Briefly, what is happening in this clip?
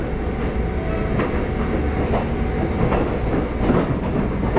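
Running sound of a Taiwan Railway EMU400 electric multiple unit heard from inside the passenger car: a steady rumble and hum with frequent irregular clicks of the wheels over rail joints.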